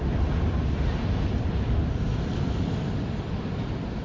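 Wind buffeting the microphone over surf washing against the rocks of a stone jetty; the rush swells right at the start and slowly eases off over the last couple of seconds.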